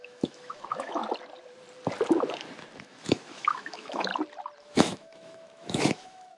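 Kayak paddle dipping and pulling through calm water, with water trickling and dripping off the blade. Two sharp knocks come about four and a half and five and a half seconds in.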